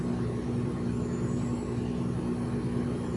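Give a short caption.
Light metallic clinks and rattles of a bicycle fork and headset bearing parts being handled as the fork is worked out of the head tube.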